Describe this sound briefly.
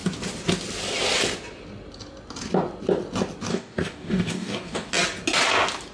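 A knife and a cake server clicking, knocking and scraping against a baking dish as a piece of crumbly cake is cut and lifted out.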